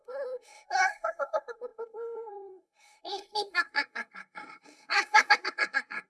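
High-pitched laughter: rapid ha-ha pulses in three bouts, the first ending in a long falling note.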